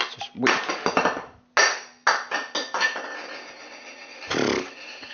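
A glass saucepan lid with a steel rim being lifted off a pan and set down on a kitchen worktop: a run of clinks and knocks, then a short ringing clatter.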